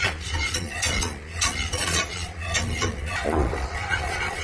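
A metal spoon stirring in a saucepan, clinking lightly and irregularly against the pan's sides and bottom.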